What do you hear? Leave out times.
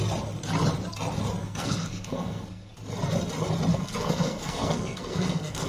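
Milk squirting from a cow's teats into a foam-topped steel bucket during hand-milking, a run of repeated soft squirts over a steady low hum.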